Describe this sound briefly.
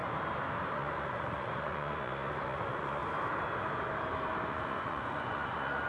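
Airbus A321neo jet engines running steadily.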